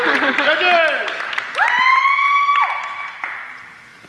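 Excited shouting voices and a flurry of sharp clacks during a longsword exchange, then, about two seconds in, a single long high-pitched call held steady for about a second as the exchange is stopped.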